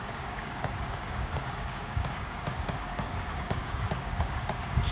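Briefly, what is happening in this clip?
Stylus writing on a tablet screen: a run of light, irregular taps and scratches as letters are handwritten, over a steady background hiss.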